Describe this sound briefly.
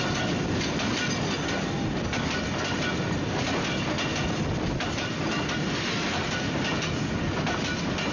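Freight train of tank wagons passing at speed close by: a loud, steady rumble with the clickety-clack of wheels over the rail joints.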